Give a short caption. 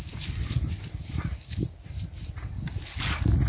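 Horse's hoofbeats on turf.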